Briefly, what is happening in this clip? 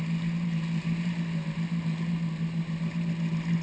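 Jet ski engine running steadily at cruising speed, a steady hum over rushing water.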